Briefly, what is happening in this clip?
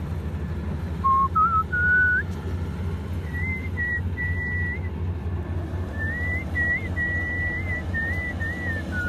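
Rice combine harvester's engine running with a steady low drone.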